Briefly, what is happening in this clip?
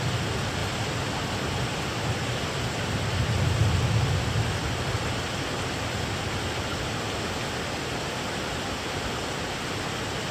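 Steady rain falling during a thunderstorm.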